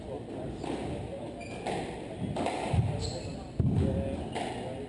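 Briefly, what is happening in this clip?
Squash rally.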